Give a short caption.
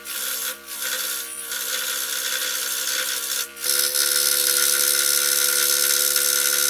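Scroll saw running with a steady motor hum while its blade rasps through a 10 mm beech board.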